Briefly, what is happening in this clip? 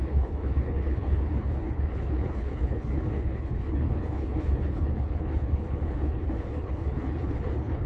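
Steady low drone of a DAF CF 480 truck's diesel engine with road noise as the truck drives along, with no sudden changes.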